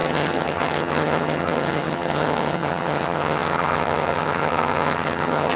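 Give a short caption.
Helicopter flying overhead on a load-lifting job: a steady rotor noise with a low, even hum beneath it.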